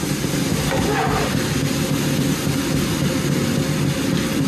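French fries frying in hot peanut oil in a pan, a steady sizzling hiss, with a light click near the end.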